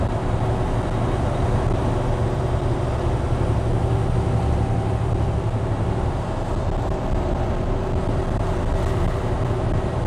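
Heavy truck driving, heard from inside the cab: a steady low engine and road drone with faint steady tones above it. The truck is loaded heavy.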